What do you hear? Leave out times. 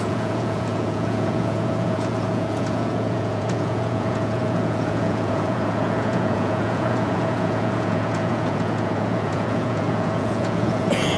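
Interior of a 2001 New Flyer C40LF transit bus cruising at highway speed: its Cummins C Gas Plus natural-gas engine and Allison B400R automatic transmission run with a steady low hum and a steady whine over road noise.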